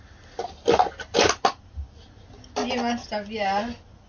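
Speech: a person's voice, with a few short sounds about a second in and talk near the end ('yeah').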